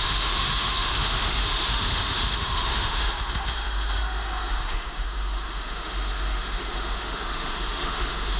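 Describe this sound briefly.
Racing go-kart engine running under way, its pitch rising and falling through the corners, with other karts close by. Heavy wind buffeting on the helmet-mounted microphone runs under it.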